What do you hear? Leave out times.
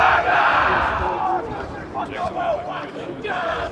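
A rugby team performing a haka: a group of young male voices shouting a chant in unison, in loud repeated phrases.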